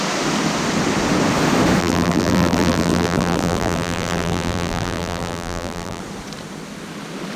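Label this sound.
ocean surf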